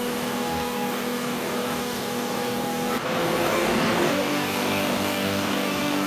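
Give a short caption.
A toy crane's small electric motor whirring steadily.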